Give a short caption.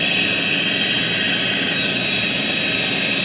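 Stick vacuum cleaner running on carpet: a steady motor whine with airflow rush.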